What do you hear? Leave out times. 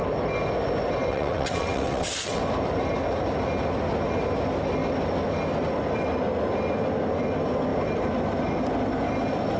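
Diesel freight locomotives pulling slowly away at close range, their engines running under a steady rumble of wheels on rail.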